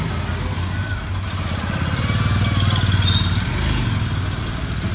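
Steady low hum of an engine idling.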